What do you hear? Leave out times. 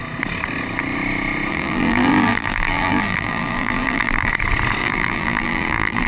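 Beta 250RR enduro motorcycle engine running under the rider on a dirt track.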